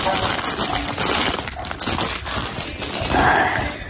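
Rustling and crinkling close to the microphone, with scattered small clicks, busiest in the first second or so: handling noise as the phone and the sleeve beside it are moved.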